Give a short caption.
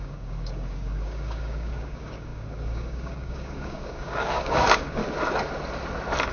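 A Jeep's engine running at low speed while its tyres splash through a shallow creek and scrape over rocks.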